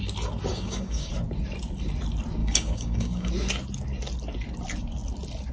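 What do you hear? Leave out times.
Close-up eating sounds: chewing and wet mouth smacks.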